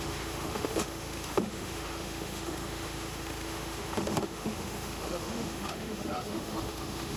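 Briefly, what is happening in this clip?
The small gas engine of a high banker's water pump runs steadily under water rushing through the metal sluice box. Scattered knocks of rocks and gravel come as a bucket of creek material is dumped into the hopper.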